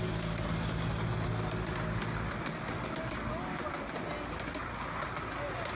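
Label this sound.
engine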